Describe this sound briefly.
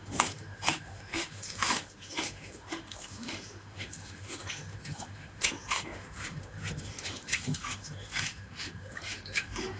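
Close-up eating sounds: wet chewing and smacking of seblak's soft, sauced crackers and crisp cucumber slices, with many quick clicks and squelches.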